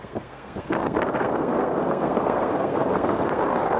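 Strong wind buffeting the microphone: a few gusts in the first second, then a loud, steady rush from about a second in.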